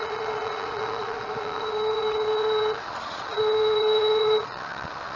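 Metal detector sounding a steady mid-pitched tone for about three seconds, breaking off, then sounding again for about a second: its signal that the search coil is passing over buried metal.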